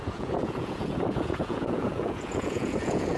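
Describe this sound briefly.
Traffic noise of a police convoy of vans, a patrol car and motorcycles driving off: engines and tyres in a steady rough rumble, with wind buffeting the microphone.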